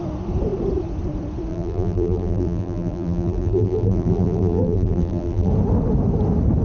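Steady low rumble of a moving vehicle, with a hum that wavers slightly in pitch over the road noise.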